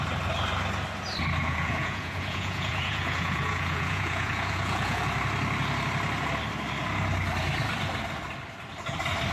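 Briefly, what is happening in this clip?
Farm tractor's diesel engine running steadily as it hauls a loaded soil trolley.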